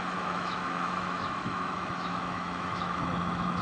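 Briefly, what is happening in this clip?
Farm tractor's diesel engine running steadily under load while pulling a loaded trailer through mud.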